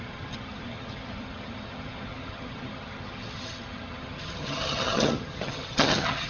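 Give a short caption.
Small clicks, taps and rustles of hard plastic figure parts being handled and fitted together, over a steady low hum.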